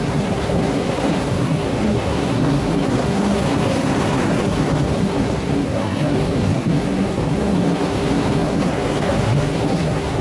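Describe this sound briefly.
Sea surf washing in and breaking against boulders at the shoreline: a steady rush of water that swells and eases as the waves come in.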